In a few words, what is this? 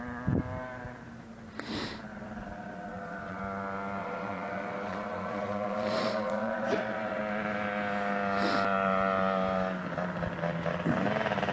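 motorcycle engine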